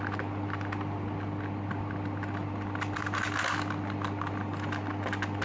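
Plastic Super Square One twisty puzzle clicking and clacking as its layers are turned by hand, with a quicker, louder run of clicks about three seconds in. A steady low hum runs underneath.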